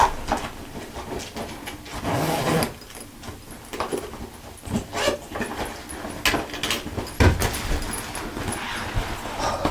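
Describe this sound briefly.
Footsteps and the handling rustle of a hand-held phone.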